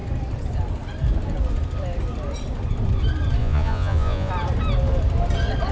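A steady low rumble of wind on the microphone while cycling, with snatches of people's voices nearby, thickest in the second half.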